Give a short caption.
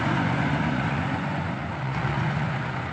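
Diesel engines of a Ford 6640 farm tractor and dump trucks running at work.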